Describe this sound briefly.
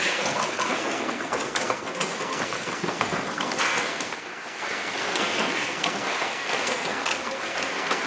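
Frozen whole mangoes clattering and knocking against one another and a stainless steel table as they are pushed and handled, a dense run of hard knocks.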